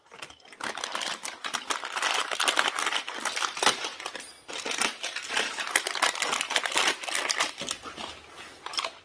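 Clear plastic parts bag crinkling and crackling as it is handled and opened, starting about half a second in and dying away near the end.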